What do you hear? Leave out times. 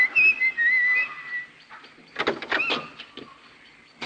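Scattered outdoor knocks, clicks and footsteps.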